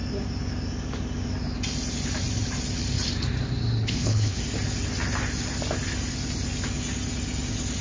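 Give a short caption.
Steady, even background hiss, with a few faint brief sounds here and there.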